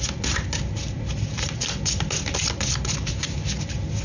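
A deck of oracle cards being shuffled by hand: a quick, irregular run of papery card slaps and snaps, several a second.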